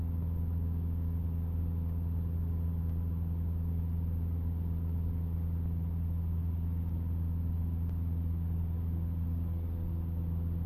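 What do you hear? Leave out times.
Cessna 152's Lycoming four-cylinder piston engine and propeller running at steady power, a constant low drone with a slight shift in its tone late on.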